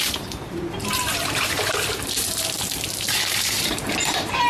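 Water gushing from a hand-operated tube-well pump into a metal pitcher, starting about a second in, with a few sharp knocks.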